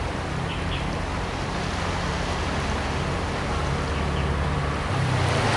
Sound of the waves, Traffic Sound
Zoom H2n MS+XY
Pingtung County, Taiwan, 2 November, 08:55